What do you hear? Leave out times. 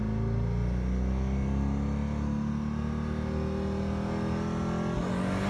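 Twin-turbo Corvette V8 idling.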